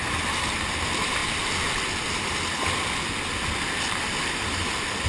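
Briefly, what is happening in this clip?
River water swishing around a whitewater kayak as it is paddled, with a few light knocks.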